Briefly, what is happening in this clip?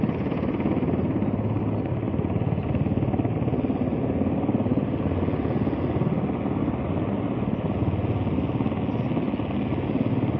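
Helicopter hovering, its rotor a steady, rapid chop that holds an even level throughout.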